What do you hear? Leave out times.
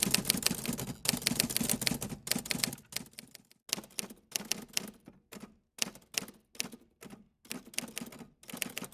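Manual typewriter typing.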